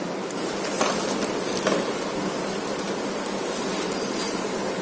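Steady hiss with a few sharp crinkles, the loudest about one and two seconds in: plastic shrink-wrap being torn and peeled off a cardboard headset box.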